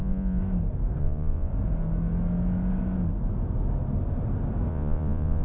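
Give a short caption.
The 1.6-litre turbo four-cylinder of a Hyundai Tucson Hybrid, heard from inside the cabin under full-throttle acceleration. Its note climbs with the revs and drops at each upshift of the six-speed automatic.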